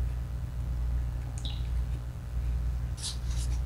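A man sipping a drink from a paper cup: a few faint, short sipping sounds, mostly about three seconds in, over a steady low hum in a small room.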